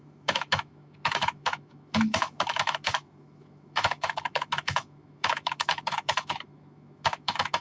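Typing on a computer keyboard: quick runs of key clicks in several bursts with short pauses between them, starting about half a second in.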